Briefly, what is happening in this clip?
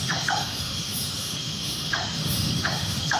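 Night insect chorus, a steady high chirring.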